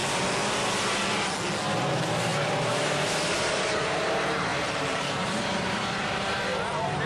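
A field of four-cylinder enduro race cars running together around a short oval track, many engines at once in a steady, dense din.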